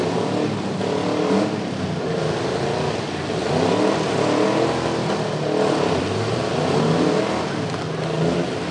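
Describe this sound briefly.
Demolition derby pickup truck engines revving hard over and over, the pitch climbing and falling again and again, as the locked trucks push against each other with their wheels spinning.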